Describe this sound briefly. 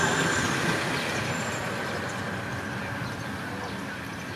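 A motor vehicle passing.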